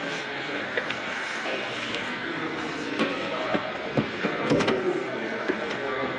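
Two sharp clicks about a second and a half apart as someone gets into a Toyota Aygo X's driver's seat and handles the seat and steering wheel.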